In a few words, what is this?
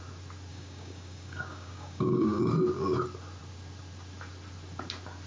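burp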